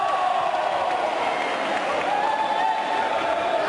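Crowd of spectators cheering and shouting, with several raised voices held over a constant din.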